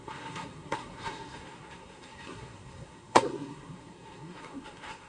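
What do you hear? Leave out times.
Tennis racquets striking a ball in rallies on a clay court.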